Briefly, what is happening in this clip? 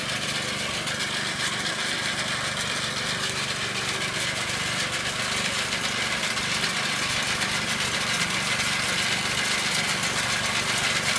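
The small petrol engine of a walk-behind reaper runs steadily while the machine cuts standing grain, growing gradually louder as it comes closer.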